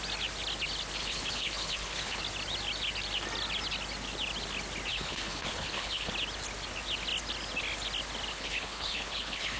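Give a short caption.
A dense chorus of small birds chirping continuously, many rapid high chirps overlapping, over a faint steady background hum.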